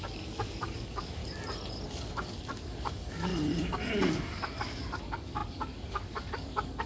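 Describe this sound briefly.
Chickens clucking in short repeated notes.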